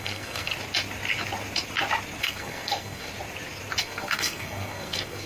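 People eating grilled squirrel meat with their fingers: faint, irregular clicks and smacks of chewing and biting.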